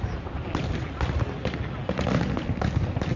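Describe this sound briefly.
Aerial fireworks display going off: a rapid, irregular series of about a dozen bangs and booms from bursting shells.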